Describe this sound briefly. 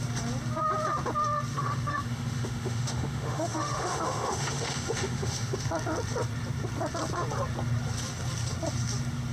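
A mixed flock of backyard hens clucking on and off as they forage, with short calls from several birds at once. A steady low hum runs underneath.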